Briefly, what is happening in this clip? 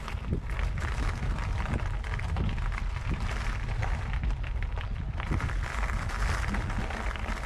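Low wind rumble on the microphone.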